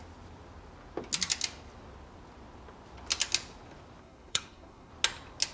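Click-type torque wrench ratcheting as a thermostat housing bolt on a 5.7 Hemi is tightened toward 16.5 ft-lb: two short runs of quick pawl clicks, about a second and a half and three and a half seconds in, then a few single clicks.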